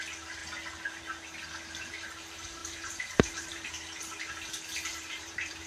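Reef aquarium water circulating: a faint, steady trickling and bubbling with many tiny crackles, over a low steady hum. One sharp click about three and a half seconds in.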